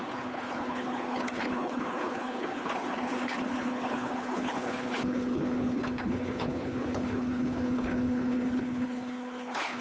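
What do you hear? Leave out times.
Pessa S1000 cement brick and block machine running.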